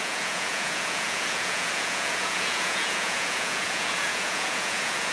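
A steady, even rush of falling water that does not let up.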